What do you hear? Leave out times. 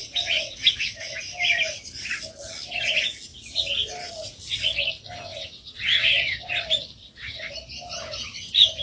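Aviary birds calling.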